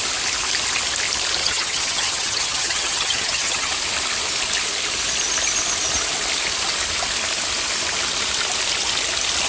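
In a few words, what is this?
stream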